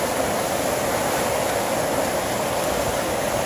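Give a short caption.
River rapids in spring flood, high and brown with snowmelt: the loud, steady rush of turbulent water.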